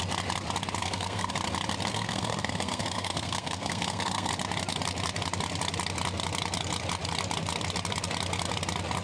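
Drag race car's engine idling loudly and steadily, without revving.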